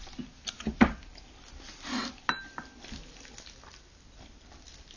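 Utensils clinking and scraping against plates and bowls as noodles are served out. The loudest knock comes about a second in, and a short ringing clink about two and a half seconds in.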